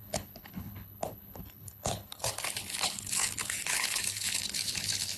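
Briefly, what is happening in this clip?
Whole green-skinned sweet melon being torn open by hand: scattered sharp cracks as the rind starts to split.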